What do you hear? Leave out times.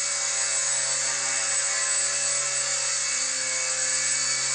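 Align T-Rex 250 DFC Pro electric RC helicopter hovering.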